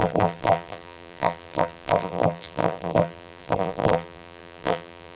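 Vintage DeForest Crosley shortwave tube radio's speaker popping and crackling, more than a dozen sharp pops at uneven intervals: electrical noise in the set with the bias battery's position shorted out.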